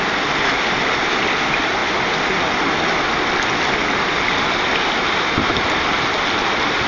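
Loud, steady rush of whitewater in a river rapid.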